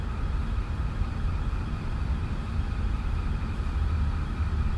Kelton Street, Boston, MA, USA - Ringer Park Behind Lewis & Gordon Center
Recorded with Zoom H1, equalized in Audacity. An air conditioning fan drones along with birds, an airplane, and rustling trees.